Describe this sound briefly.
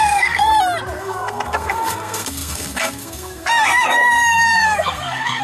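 Spangled Butcher gamefowl roosters crowing again and again, with hens clucking between the crows.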